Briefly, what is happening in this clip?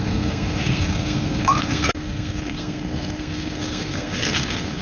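Scattered light clicks and rustles over a steady low hum.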